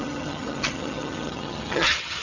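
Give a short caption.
Hydraulic copper-bar drawing machine running with a steady machine noise and a hum that comes and goes, with a few sharp clanks.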